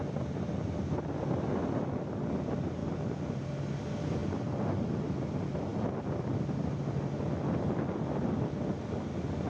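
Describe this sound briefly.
A boat's engine running with a steady low hum, under wind buffeting the microphone and the rush of water past the hull.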